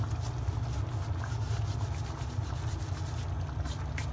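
Dried fenugreek leaves (kasuri methi) crushed and rubbed between the palms, a dry rustling rub, over a steady low hum.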